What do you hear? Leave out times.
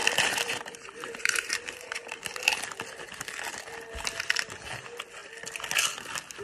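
Plastic snack bag crinkling as it is handled and snacks are taken from it, with crunching of the crisp bites being eaten.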